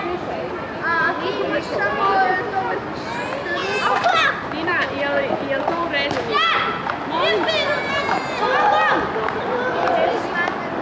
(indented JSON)
{
  "title": "Bihać, Bosnia and Herzegovina - Bihać streets",
  "date": "1996-09-17 19:00:00",
  "description": "September 1996 - Bosnia after war. Recorded on a compact cassette and a big tape recorder !\nBihać was hardly destroyed by war because of conflict (1995, july 23). Now every children play loudly in streets.",
  "latitude": "44.81",
  "longitude": "15.87",
  "altitude": "229",
  "timezone": "Europe/Sarajevo"
}